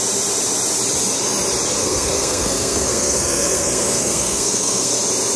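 Panasonic MC-UG729 QuietForce upright vacuum cleaner running steadily: an even rush of air with a faint hum underneath.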